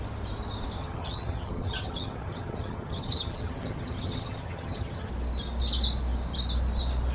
Adderley Terrace, Ravensbourne, Dunedin
Bellbirds at 22